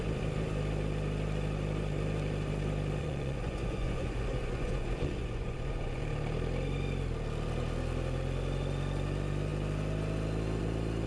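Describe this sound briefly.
Kawasaki Z900RS's 948 cc inline-four engine running at low speed.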